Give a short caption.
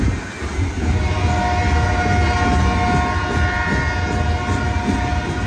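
A freight train passing.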